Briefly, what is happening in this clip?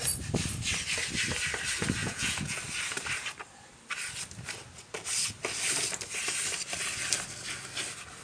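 Cardboard box scraping and rustling against a concrete floor as a cat pushes its way into it, with a few sharp taps along the way.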